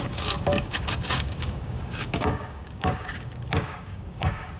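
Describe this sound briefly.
A 2x4 board laid across reseated patio pavers being struck to tamp them level with the surrounding patio. Lighter knocks and scraping come first.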